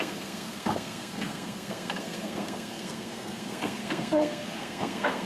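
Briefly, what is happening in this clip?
LMS Stanier Class 5 4-6-0 steam locomotive rolling slowly past: a steady hiss of steam with occasional short knocks from the wheels and running gear.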